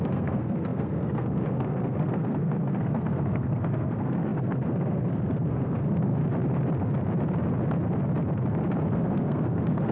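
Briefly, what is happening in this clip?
Saturn V rocket at liftoff, its five F-1 first-stage engines firing: a loud, steady, deep rumbling noise that does not let up.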